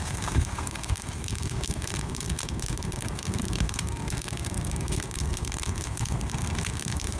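Small stick fire burning and crackling, with many sharp snaps at irregular intervals.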